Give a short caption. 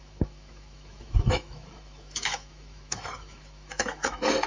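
Hands handling a laptop's plastic case and keyboard.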